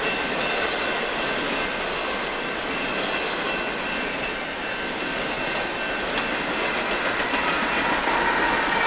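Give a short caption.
Canadian Pacific double-stack container freight train passing close by, its diesel locomotive going past and the cars' wheels running steadily on the rails.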